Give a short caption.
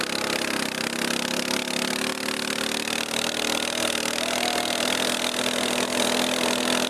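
Arctic Cat 250 quad's engine running steadily under way, pulling two snowboarders on tow ropes, its pitch wavering a little as the throttle shifts, with a steady hiss over it.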